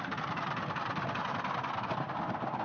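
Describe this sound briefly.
Burning washing machine running on mains power: a steady mechanical drone with a whine from its motor and drum.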